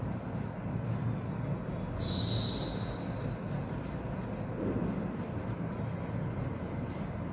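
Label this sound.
pen on paper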